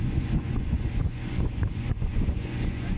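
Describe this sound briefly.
Motorboat engine running at a steady speed, with the hull knocking through small waves and wind buffeting the microphone.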